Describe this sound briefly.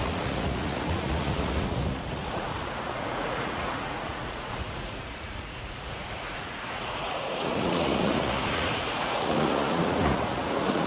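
Sea waves breaking and washing through gaps between coastal rocks, swelling louder a few times as sets come in, with wind buffeting the microphone.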